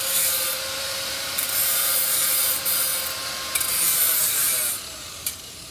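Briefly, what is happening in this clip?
Handheld angle grinder grinding the heads of steel bolts round.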